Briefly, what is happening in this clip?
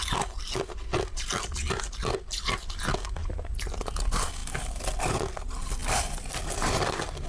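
Crushed ice being bitten and chewed close to a clip-on microphone.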